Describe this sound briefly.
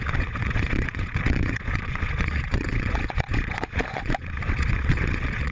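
Skis sliding and scraping over packed snow, picked up by a camera mounted on the ski binding: a loud, continuous rushing and rumbling.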